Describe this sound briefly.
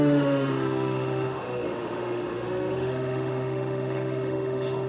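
Outboard motor of a small inflatable boat towing a ringo tube, running steadily.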